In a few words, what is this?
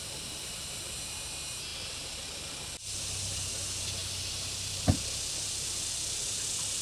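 knocks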